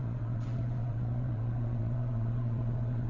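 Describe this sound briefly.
A steady low hum of a quiet room.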